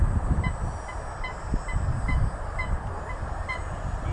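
A waterbird calling over and over in short honks, about two to three a second, over wind rumbling on the microphone.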